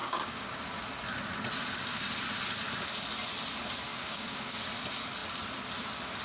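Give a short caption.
Chopped onions and green chilli sizzling steadily in hot oil in a clay pot.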